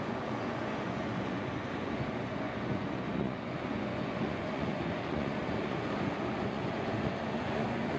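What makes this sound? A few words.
tractor engine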